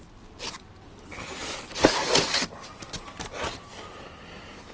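Cardboard boxes being handled and shifted, with scraping and rustling in several short bursts, the loudest about one and a half seconds in.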